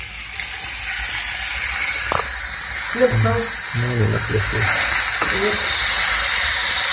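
Meat and vegetable skewers sizzling on a hot ridged grill pan. The sizzle swells about a second in, after a skewer is laid on the pan, and then holds steady. There is one sharp click about two seconds in.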